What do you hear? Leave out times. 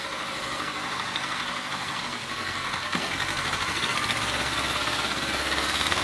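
Satoh Beaver S370 compact tractor's engine running as the tractor comes closer, growing steadily louder.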